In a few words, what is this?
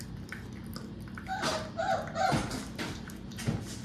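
puppy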